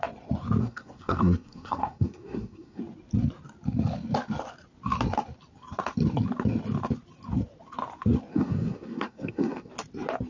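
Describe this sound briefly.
A person biting pieces off a terracotta clay pot and chewing them close to the microphone: an irregular run of sharp cracks, with gritty grinding between them.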